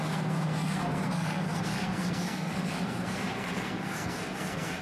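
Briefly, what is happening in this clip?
Handheld whiteboard eraser rubbed back and forth across a whiteboard, wiping off marker writing in quick repeated strokes, over a steady low hum.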